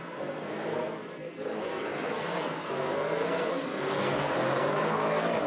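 A car engine revving hard under acceleration, its pitch rising and falling and the sound getting louder as a car speeds past close by near the end.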